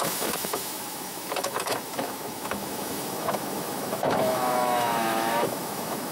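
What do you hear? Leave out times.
Keys clicking at the ignition of a Toyota car.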